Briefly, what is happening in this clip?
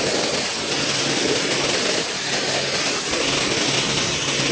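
Pressure-washer foam cannon spraying foam in a continuous loud, even hiss, with a steady hum underneath.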